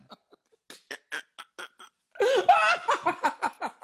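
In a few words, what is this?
laughter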